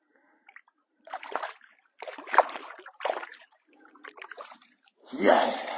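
Water splashing as a large carp is released by hand at the lake edge and kicks away; several short splashes, the loudest about five seconds in.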